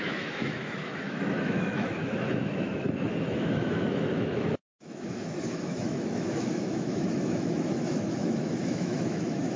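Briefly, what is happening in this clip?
Hurricane wind and rain rushing over a phone microphone, a loud steady noise.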